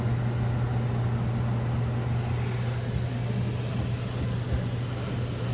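Heat pump indoor air handler running: a steady, loud electrical hum over air noise. The unit is running with burnt wiring.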